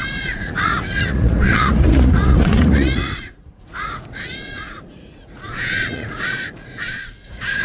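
Striated caracaras giving a rapid series of calls, each rising and falling in pitch. A low rumbling noise runs under them for the first three seconds or so.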